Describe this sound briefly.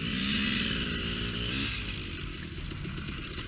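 Dirt bike engine revving up and down over and over as the throttle is worked.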